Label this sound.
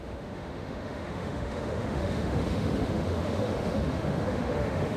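ocean waves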